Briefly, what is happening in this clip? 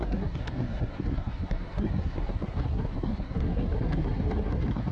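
Strong wind buffeting a microphone held at the open window of a fast-moving express train, over the rumble of the train running on the rails, with many small crackling clicks.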